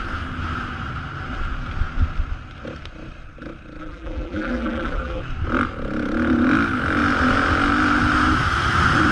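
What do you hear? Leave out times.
The single-cylinder four-stroke engine of a Beta 430 RR-S dirt bike, ridden hard round a motocross track, revving up and down through the gears.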